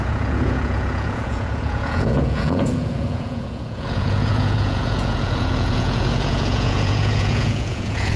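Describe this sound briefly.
Scania truck diesel engines running through open exhaust pipes as the tractor units pull away, with repeated revving surges.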